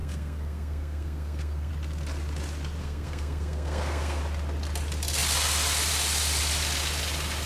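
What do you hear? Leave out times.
Seed corn pouring from a bag into a John Deere 7000 planter's seed hopper.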